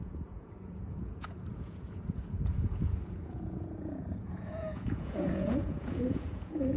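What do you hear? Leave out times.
Sea lions growling.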